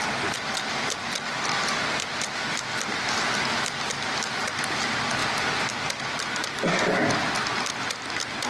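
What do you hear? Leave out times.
Model freight train rolling past.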